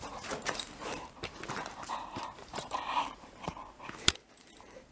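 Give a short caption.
Dog tugging on a knotted rope toy.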